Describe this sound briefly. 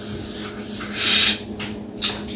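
A person smoking from a small hand pipe: a lighter click.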